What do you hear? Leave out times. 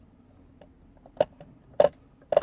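Small metal clicks and clinks of a screwdriver prying at and handling the sheet-metal casing of an Alpine car stereo.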